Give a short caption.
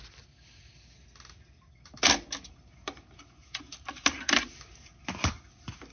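Clicks and clunks of a Technics 677 cassette deck's controls worked by hand: the transport keys pressed and the cassette door opened. About eight separate clicks.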